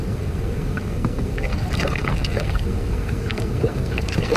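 River water splashing and dripping in a quick scatter of small splashes over a steady low rumble, as a flathead catfish is let go beside a boat with a hand in the water, starting about a second in.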